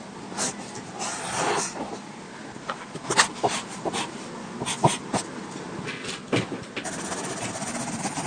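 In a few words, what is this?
pencil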